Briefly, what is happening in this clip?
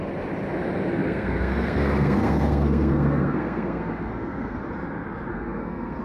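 Road traffic: a vehicle passes close.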